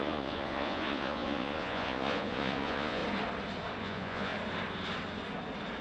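Airbus A400M in flight, its four TP400 turboprop engines and eight-bladed propellers giving a loud, steady drone with a deep propeller hum, easing off slightly near the end.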